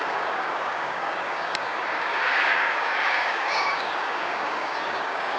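Steady outdoor background hiss with many faint, short bird chirps scattered through it, and a single brief click about one and a half seconds in.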